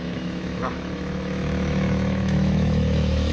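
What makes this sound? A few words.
vehicle engine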